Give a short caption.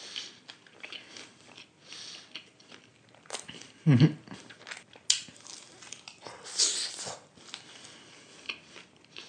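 Close-miked mouth sounds of a person biting into and chewing a slice of pizza: soft, irregular wet chewing and small clicks.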